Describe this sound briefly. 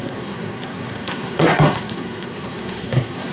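A metal trigger scoop clinks and scrapes against a metal mixing bowl as batter is scooped out and released onto a baking tray. Scattered sharp clicks run throughout.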